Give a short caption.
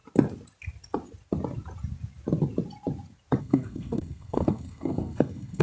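Water splashing and sloshing irregularly as a person wades through a shallow, muddy pond.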